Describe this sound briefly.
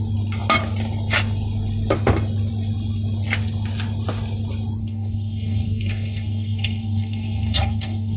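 Scattered clicks and light clinks of kitchen utensils, a metal mesh strainer of wet noodles and a plastic measuring spoon against a wok, with a few drips.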